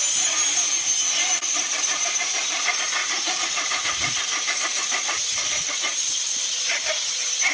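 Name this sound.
angle grinder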